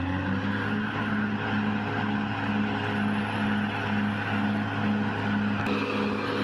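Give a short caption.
Caterpillar D6R XL crawler bulldozer's diesel engine running hard and steady as it works.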